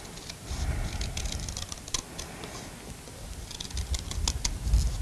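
Small scissors snipping through paper, faint, in short runs of little clicks with pauses between as the blades work around a cut-out shape.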